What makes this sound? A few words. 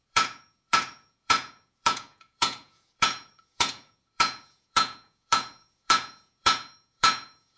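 hammer on anvil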